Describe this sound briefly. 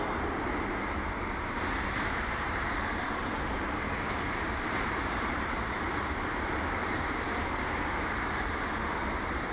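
Steady road traffic noise: cars passing on a busy road, a constant rumble and tyre hiss with no single vehicle standing out.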